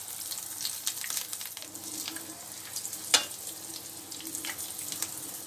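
Breadcrumb-coated potato patties shallow-frying in hot oil in a pan: a steady sizzle with scattered crackles. A spatula turns them, with one sharp knock against the pan about three seconds in.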